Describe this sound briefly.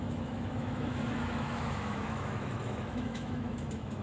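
City bus engine and drivetrain running, with road noise, heard from inside the passenger cabin.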